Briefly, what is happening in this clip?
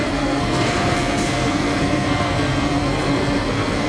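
Steady hum of juice-processing plant machinery around a bag-in-box filler. Four short hisses cut through it.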